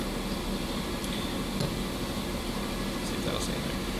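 Small steel control-arm parts handled on a workbench, giving one sharp metal click a little under two seconds in over a steady background hum.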